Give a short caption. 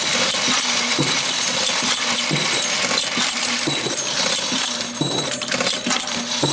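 Camdex 2300 Series pull-and-put ammunition machine running: its row of spring-loaded rams cycles rhythmically over brass cartridge cases, a steady mechanical clatter with metallic clinking of brass.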